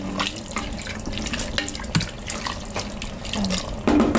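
A wooden spatula stirring wet chili in an enamel pot after stock has been added: liquid sloshing and squelching, with frequent small knocks and scrapes of the spatula against the pot.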